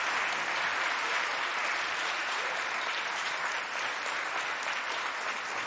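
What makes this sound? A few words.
applause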